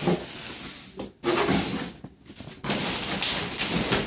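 Plastic wrapping and cardboard rustling and crinkling as hands work inside a box around a wrapped stroller, with two brief pauses in the first half, then continuous rustling with small ticks.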